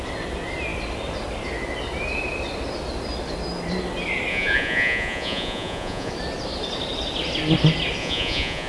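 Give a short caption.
Small birds chirping and twittering faintly in short, scattered calls over a low background hiss, with two soft knocks.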